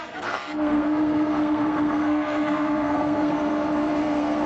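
Racing longtail drag-boat engine running at high revs. About half a second in, the sound changes abruptly to a loud, steady, unwavering engine note.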